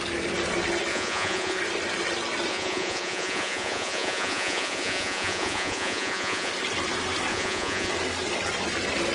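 Tap running into a filling bathtub: a steady rush of water with a faint steady hum under it.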